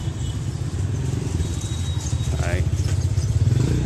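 Motor scooter engine running close by, growing louder as it approaches up the lane.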